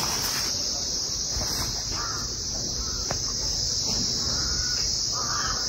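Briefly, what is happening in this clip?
A steady, high-pitched chorus of insects, faint.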